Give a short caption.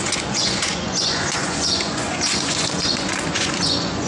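A cat crunching dry kibble from a plastic tray, with many small clicking bites.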